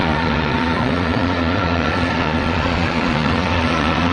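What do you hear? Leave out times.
An engine running steadily.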